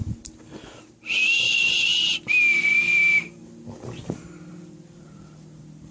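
Dog's squeaky toy squeezed twice: two long, high-pitched squeaks of about a second each, the second a little lower, after a few soft thumps at the start.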